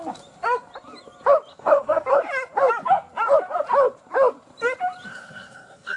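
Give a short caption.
A pack of hunting dogs barking and yelping almost without pause in quick, overlapping calls, the sound of dogs giving chase on wild boar.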